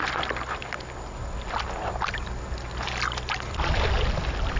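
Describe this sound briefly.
River water splashing and sloshing in irregular bursts as a slab of pork is scrubbed and dunked by hand.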